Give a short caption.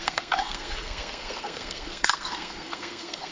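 A metal ladle clinking and scraping in an aluminium wok as broth is scooped and poured into a bowl, with several splashy pours.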